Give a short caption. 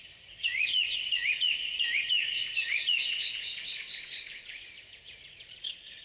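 Recorded birdsong.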